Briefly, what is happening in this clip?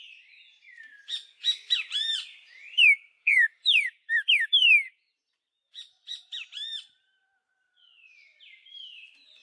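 Green-winged saltator (trinca-ferro) singing: phrases of short, quick slurred whistles, some loud, repeated with pauses between them and softer chattering notes in the gaps.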